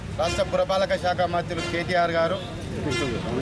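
A man speaking Telugu in a steady, emphatic voice after a short pause, over steady outdoor background noise.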